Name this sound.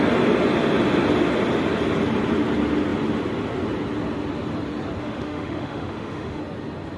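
freight train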